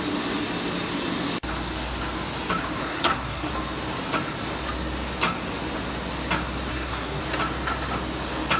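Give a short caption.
Automatic water-bath leak tester for aerosol cans running, with a steady hiss and hum. Irregular sharp clinks come as the tin cans knock against the screw feeder and star wheel.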